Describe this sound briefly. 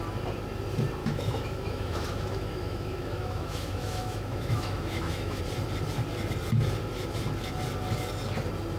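Puff pastry being handled and rolled out with a wooden rolling pin on a floured granite countertop: faint rubbing, with a few knocks on the counter.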